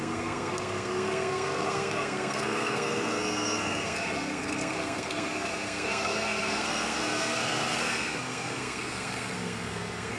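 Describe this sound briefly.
Lifted Chevrolet pickup's engine revving hard as it churns through deep mud, pitch rising and falling with the throttle.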